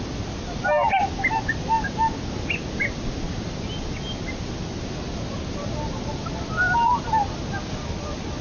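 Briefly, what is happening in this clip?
Whooper swans calling from open water: scattered faint honking calls, a few at a time.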